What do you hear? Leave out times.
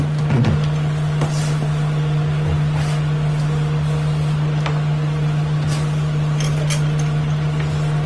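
Steady low room hum throughout.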